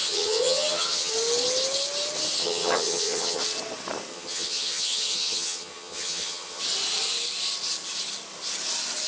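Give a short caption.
A handheld power tool running as it cuts into brush.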